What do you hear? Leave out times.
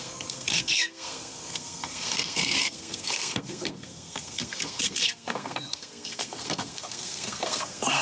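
Metal tool-handling noises on a Stihl chainsaw.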